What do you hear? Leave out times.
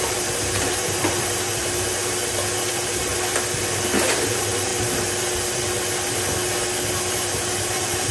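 KitchenAid Artisan stand mixer running steadily, its flat beater creaming cream cheese and butter in the bowl.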